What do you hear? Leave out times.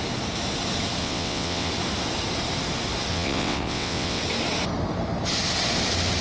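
Compressed-air paint spray gun hissing steadily as it sprays paint onto a panel.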